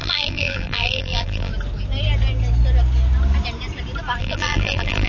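Van engine running as a low drone under the passengers' voices, louder for about a second and a half midway through.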